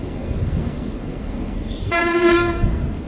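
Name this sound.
wind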